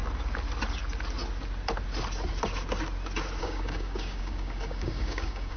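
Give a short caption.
Steady low rumble, with scattered light clicks and taps from fingers handling the hatch cover and deck fittings of a wooden model ship.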